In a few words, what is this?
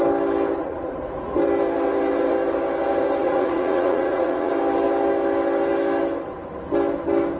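freight train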